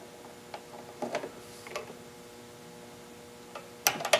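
Ratchet torque wrench clicking as it tightens a valve rocker jam nut on a Kohler Courage XT lawn mower engine: a few faint, spaced ticks, then a louder cluster of clicks and metal rattles near the end.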